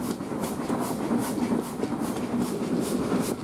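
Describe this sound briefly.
A steam-hauled train on the move, heard from an open carriage window: the S&DJR 7F 2-8-0 locomotive working with a quick, regular beat over the steady running noise of the coaches on the rails.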